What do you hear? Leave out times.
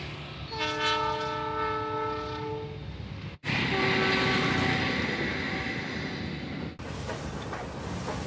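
Indonesian train horns sounding one after another from different trains, cut together: short toots and several longer held blasts, some of them chords of several notes. Between the blasts there is the noise of trains running on the rails.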